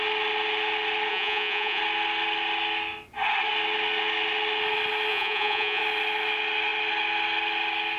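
Goal horn played through the Fan Fever NHL goal light's built-in speaker, signalling a scored goal: a long, steady blast of several held tones, broken once about three seconds in, then a second long blast that cuts off just before the end.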